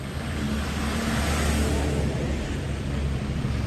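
Land Rover Defender driving through the stone archway and past at low speed, its engine and tyres swelling loudest about one and a half to two seconds in. A motor scooter comes through the gate near the end.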